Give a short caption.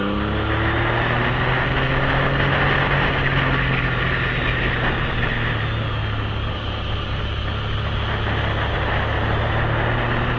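Motorcycle engine heard from on board.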